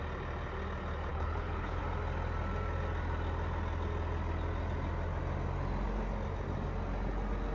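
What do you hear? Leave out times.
Diesel engine of a Toro 50D underground mining dump truck idling steadily, low-pitched.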